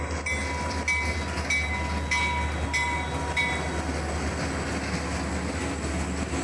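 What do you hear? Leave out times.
A freight train passes at close range. First the diesel locomotive goes by, its engine a deep hum.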